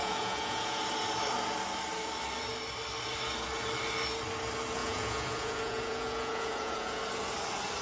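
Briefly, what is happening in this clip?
STYLECNC STL1530-A wood CNC lathe running and cutting a wooden spindle: a steady motor whine over the hiss of the cutters removing wood.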